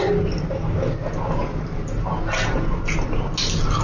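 Wet squishing of a hand mixing rice into chicken-feet curry gravy and lifting a mouthful, with a few short, sharp wet clicks, the loudest about two and a half and three and a half seconds in.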